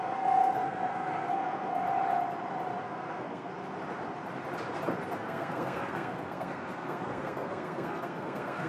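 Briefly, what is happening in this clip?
JR West 201 series electric commuter train running between stations, heard from inside the passenger car: steady rolling and running noise.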